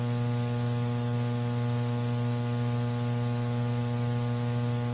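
Steady electrical mains hum with a stack of even overtones and faint hiss on the launch commentary audio line; no rocket sound is heard.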